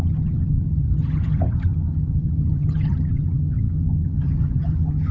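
Water lapping and sloshing against a small boat's hull over a low, uneven rumble, with one sharp knock about four and a half seconds in.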